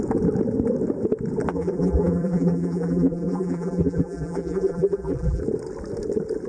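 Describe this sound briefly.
Underwater ambience: a steady, muffled rush of water with faint crackling all through.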